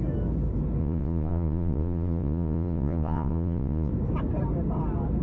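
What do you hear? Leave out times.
Steady, deep cabin noise of an Airbus A320neo in flight: the even drone of its CFM LEAP-1A turbofans and the rush of air over the fuselage, unchanging in level.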